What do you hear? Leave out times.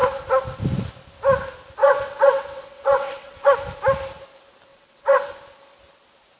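Jämthund (Swedish elkhound) bay-barking (ståndskall) at a moose it is holding at bay.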